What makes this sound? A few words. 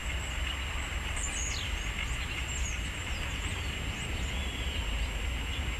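bird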